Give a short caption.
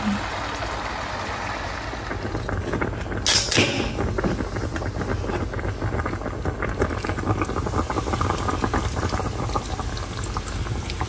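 Pan of beef ribs bubbling steadily in melted butter.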